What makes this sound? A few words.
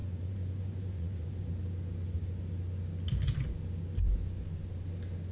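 keyboard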